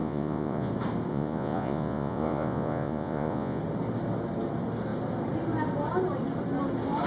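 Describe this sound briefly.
Supermarket background: a steady murmur of hum and noise with faint, indistinct voices, broken by a few knocks.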